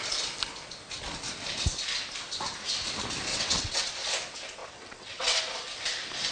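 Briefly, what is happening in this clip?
Dogs eating from their food bowls: irregular small clicks and crunches.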